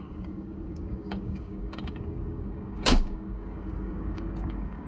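A steady low rumble with a faint steady hum, and one loud sharp knock about three seconds in, with a few faint clicks.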